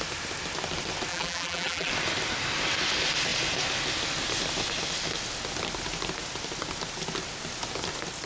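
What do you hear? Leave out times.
Steady rain falling.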